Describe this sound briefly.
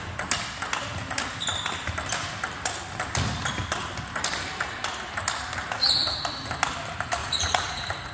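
Table tennis rally.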